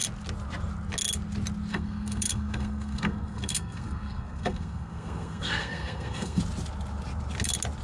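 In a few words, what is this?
ratchet wrench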